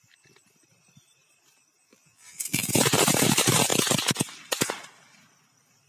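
A chatar patar crackling firecracker going off: a loud, dense rush of rapid sharp crackles starting about two seconds in and lasting about two seconds, with a few last pops just before five seconds.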